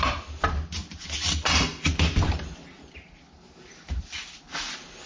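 Aluminium motorcycle engine casings being picked up, turned over and set down on cardboard: a cluster of knocks and scrapes in the first three seconds, then a few soft rustles.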